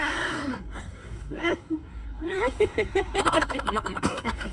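Two women laughing in several bursts, the loudest at the start and again around two and a half to three and a half seconds in.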